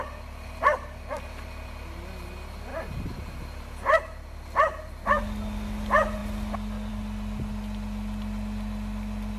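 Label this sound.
crane engine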